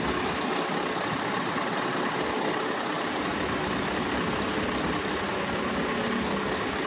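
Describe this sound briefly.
Diesel engines of big Scania tractor units running at idle, a steady low rumble.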